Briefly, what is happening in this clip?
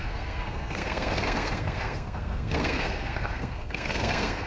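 Wind buffeting the microphone of a bike-mounted camera, with bicycle tyres rolling over stone paving slabs. There is a steady low rumble.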